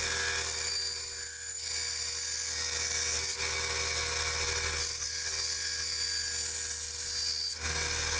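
Small benchtop bandsaw running steadily and cutting through a hard plastic cover, with its motor humming and the blade sound shifting slightly as the piece is fed.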